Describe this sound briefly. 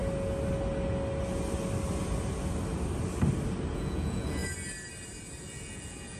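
ECT-66A double-end cutting and milling machine with track feed running, a steady loud mechanical rush with squealing, whining tones.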